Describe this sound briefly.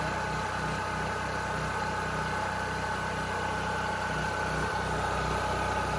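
Westinghouse WGen5300 portable generator's single-cylinder gasoline engine being pull-started by its recoil cord.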